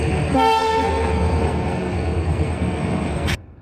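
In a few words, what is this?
locomotive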